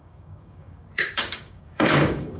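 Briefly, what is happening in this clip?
Hand tools knocking against a wooden board.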